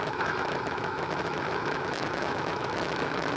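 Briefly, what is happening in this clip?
Steady rolling and rushing noise of a bicycle ride picked up by a bike-mounted camera: tyres on the tarmac cycle lane and air over the microphone, with a few sharp clicks or knocks as bumps jolt the mount.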